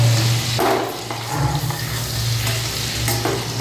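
Oil sizzling in a steel kadai as whole fried pointed gourds are scooped out with a metal spatula, with a few short scrapes and knocks of the spatula against the pan, over a low steady hum.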